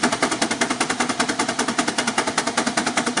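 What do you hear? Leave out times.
Advance steam traction engine working hard under load on a dynamometer belt, its exhaust beating in a fast, steady, even rhythm.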